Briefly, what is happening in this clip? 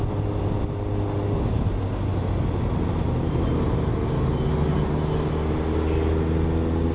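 Suzuki Katana's inline-four engine running at steady cruising revs under road and wind noise.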